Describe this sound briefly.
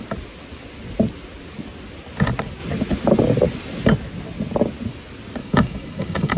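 Knife and utensils knocking and clicking irregularly against a wooden cutting board as vegetables are cut and handled, with a few sharper clicks now and then.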